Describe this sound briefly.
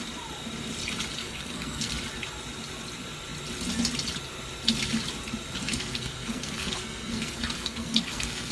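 Kitchen faucet running steadily into a stainless steel sink while a sponge is squeezed and rinsed under the stream.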